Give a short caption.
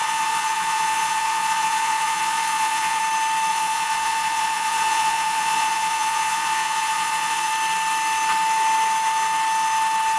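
Electric HVLP paint sprayer's turbine running steadily with a high, even whine.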